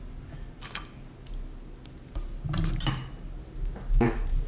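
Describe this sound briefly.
Metal spoon clinking and scraping in a glass bowl as kadhi is scooped out and spooned over a plate of rice: a few separate clinks and clatters.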